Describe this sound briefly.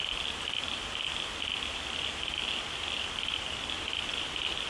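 A shallow creek trickling and splashing over a low rock ledge.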